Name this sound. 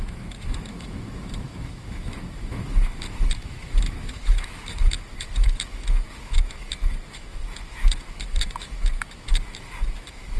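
footsteps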